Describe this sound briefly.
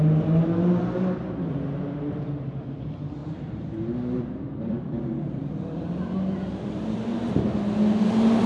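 Rally car engine revving hard through the gears, its pitch climbing and dropping again and again with each shift.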